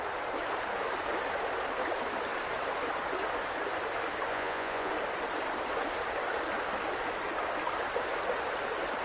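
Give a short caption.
Creek water flowing, an even, unbroken rush with no pauses or changes.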